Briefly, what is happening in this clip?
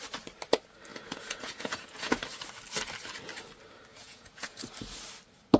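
Clear plastic binder pockets and a paper card rustling and crinkling as they are handled.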